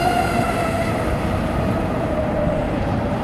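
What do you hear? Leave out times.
Radio-controlled catamaran model boat running fast on open water, its motor giving a high, steady whine.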